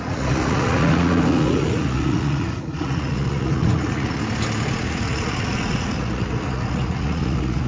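Tata LPT 3118 truck's diesel engine idling steadily, swelling louder for a second or so near the start. There is one sharp knock about three and a half seconds in.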